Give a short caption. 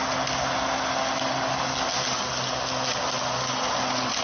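Swift 40V brushless cordless lawn mower running with a steady electric-motor hum and blade whir as it cuts through tall grass and weeds.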